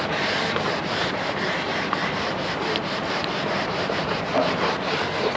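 A duster wiping marker writing off a whiteboard: a steady scratchy rubbing made of many quick back-and-forth strokes.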